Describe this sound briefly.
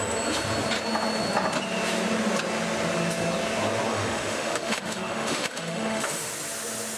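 Seedling-tray sowing line running.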